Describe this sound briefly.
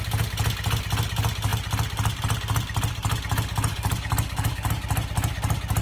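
1970 BSA A65 Lightning's 650cc parallel-twin engine idling steadily, with an even pulsing beat that does not change speed.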